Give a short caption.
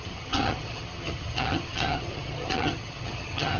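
Brother ScanNCut SDX1200 cutting machine drawing with a pen.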